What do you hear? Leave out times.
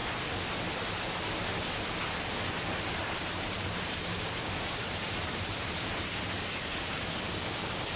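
Loud, steady industrial hiss with a faint low hum underneath, the continuous machinery noise of a steel fabrication shop.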